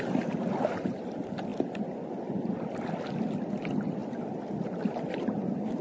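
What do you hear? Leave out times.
Shallow sea water washing and lapping around rocks, with wind buffeting the microphone.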